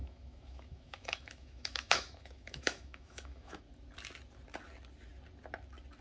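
Crinkling and rustling of packaging being unwrapped by hand to take out a diamond painting tool kit: irregular crackles and small ticks with no steady rhythm.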